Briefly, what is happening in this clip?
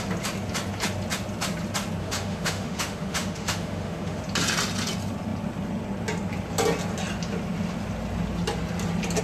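Wire mesh skimmer clinking and scraping against a steel kadai as fried raw-banana chips are scooped out of the oil, many sharp clicks over a steady low hum. The oil has stopped sizzling, the sign that the chips have lost their water and turned crisp.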